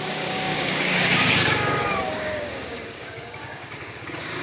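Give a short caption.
A motor vehicle passes.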